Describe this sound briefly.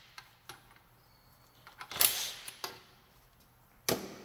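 Cordless DeWalt XR impact wrench whirring.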